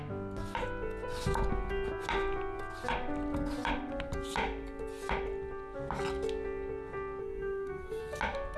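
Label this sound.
knife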